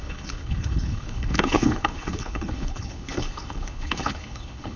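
A steady low rumble with a few short knocks and rustles of handling, the strongest about one and a half seconds in.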